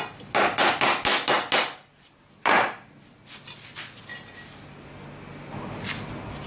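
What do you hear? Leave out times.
Rust being worked off a corroded steel cleaver blank by hand.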